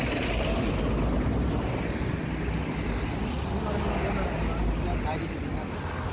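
Road traffic passing close by on a highway: a steady low rumble with vehicles going by one after another, each swelling and fading as it passes, about 3 seconds in and again near the end.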